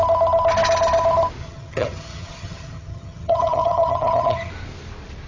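A telephone ringing twice, each ring a two-tone warbling trill about a second long with a pause between them.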